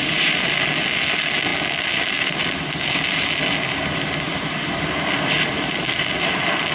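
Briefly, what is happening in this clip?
Yeswelder 200P TIG welding arc running on 1/8-inch mild steel at about 80 amps: a steady hiss.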